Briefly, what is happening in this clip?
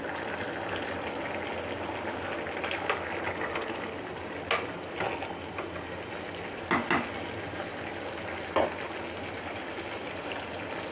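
A pot of rice and split green moong dal khichdi boiling in an aluminium pot, a steady bubbling sizzle as the water boils down.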